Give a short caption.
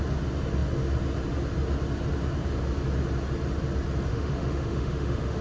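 2007 New Flyer D35LFR transit bus heard from inside the cabin: its Cummins ISL straight-six diesel running with a steady low drone, the pitch holding level.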